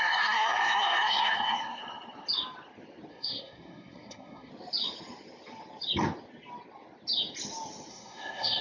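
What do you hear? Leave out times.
Slow, deep breaths in and out.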